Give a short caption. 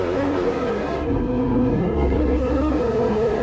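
KTM Duke 200 single-cylinder engine running through an SC-Project SC1-R exhaust with a custom powerbomb header, holding a steady note while riding.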